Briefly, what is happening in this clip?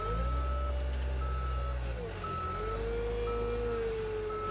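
Skid-steer loader's diesel engine running, heard from inside the cab, its pitch rising and falling again and again as the machine is driven.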